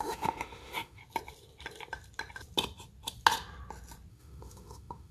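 Pliers working at the plastic filter cage inside a removed oil filter housing: irregular light clicks, taps and scrapes, the sharpest at the very start and about two and a half seconds in.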